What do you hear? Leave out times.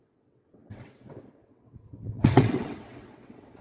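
Aerial fireworks going off: a few small pops.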